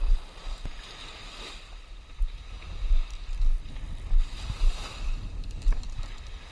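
Wind buffeting the camera microphone in irregular low rumbles, over small waves washing up on a sandy beach, the surf hiss swelling about a second in and again about four and a half seconds in.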